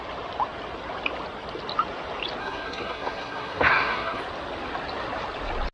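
Shallow stony river water flowing close by: a steady rush with small splashes and one louder splash about three and a half seconds in. The rush cuts off suddenly about five and a half seconds in, leaving much quieter background.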